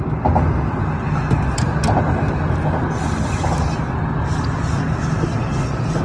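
Spinning reel being cranked, its gears and handle clicking softly as line is wound in, over a steady low rumble.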